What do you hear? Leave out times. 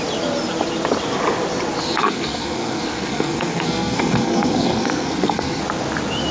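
Bumblebees buzzing as they circle agitated outside their nest, not going in, with a wavering hum.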